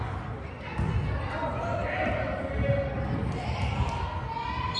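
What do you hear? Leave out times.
Basketball being dribbled on a hardwood gym floor amid players' and spectators' voices.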